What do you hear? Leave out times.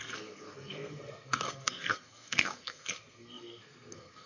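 Crisp fried jackfruit chips being bitten and chewed: irregular sharp crunches, about a dozen.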